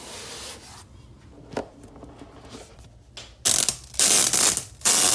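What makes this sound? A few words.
plastic film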